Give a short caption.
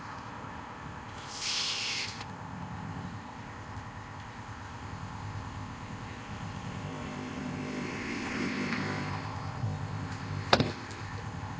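Steel tape measure being pulled out and retracting several times.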